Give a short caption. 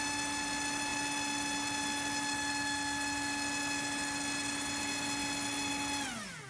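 Brushless motor driving a Dalprop 5045 three-blade propeller on a thrust stand, on a 4S battery.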